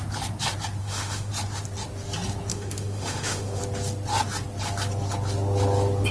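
Gloved hands working a rubber radiator hose off its fitting: faint scraping, rubbing and small clicks, over a steady low hum.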